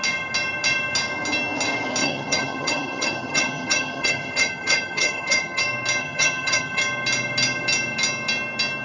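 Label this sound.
crossing bell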